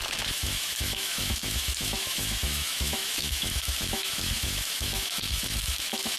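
Beef patties, bacon, pineapple rings and red onion sizzling in a cast iron grill pan, a steady hiss dotted with fine crackles.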